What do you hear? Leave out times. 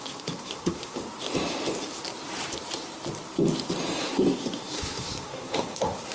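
Gloved fingers pressing and patting sticky polyester-resin-soaked glass-fibre mat onto a fibreglass bonnet, giving faint, irregular wet smacks and taps. Later a small brush dabs resin into the mat.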